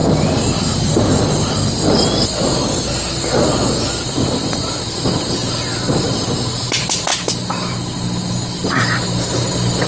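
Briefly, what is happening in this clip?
Steady chorus of crickets and other insects with a high, even buzz.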